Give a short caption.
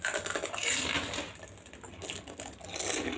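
Close-miked eating of pani puri: crisp, hollow puri shells crunching in a run of sharp cracks, with wet chewing in between.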